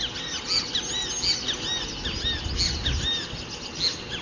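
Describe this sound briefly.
Hooded siskin singing: long runs of fast, twittering, trilled notes in several bouts.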